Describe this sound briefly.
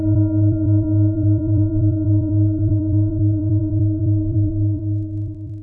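A single struck bell rings on and slowly fades.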